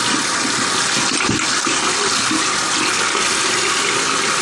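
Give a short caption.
Bathroom tap running steadily into a sink while hands wash under it.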